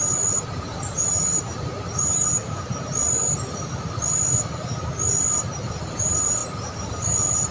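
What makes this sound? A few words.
insect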